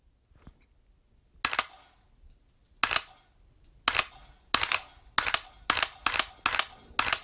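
Dry-fire trigger clicks from an AR-15 fitted with the Mantis Blackbeard auto-reset trigger system, with no live rounds. About ten sharp clicks: the first ones come more than a second apart, then they speed up into a quick string near the end.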